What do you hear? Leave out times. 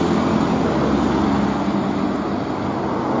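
Heavy road traffic of trucks, cars and motorcycles moving slowly past, with engines running throughout.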